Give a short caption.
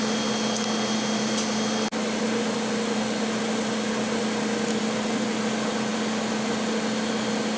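Steady machine hum from the EVG 520IS wafer bonder and its vacuum pump, with a steady low tone and a fainter higher one.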